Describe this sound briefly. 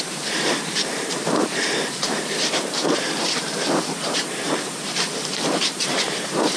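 Footsteps of hikers climbing a muddy, leaf-strewn dirt trail.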